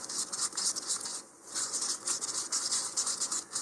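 Wood filler thinned with liquid being stirred and scraped around the inside of a small cup, mixing it into a thin sanding sealer. The scraping comes in quick, repeated strokes, with a short break about one and a half seconds in.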